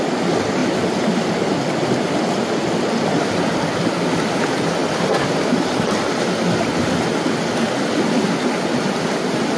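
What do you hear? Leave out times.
Steady rush of water flowing in a stream.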